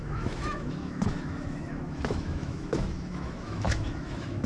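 Footsteps at a walking pace, one sharp step roughly every second, over a steady low background rumble.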